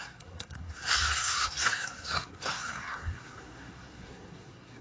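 Plastic toy vehicle with spiked plastic wheels scraping and clicking across a concrete floor, in a few rough bursts from about a second in to about two and a half seconds in.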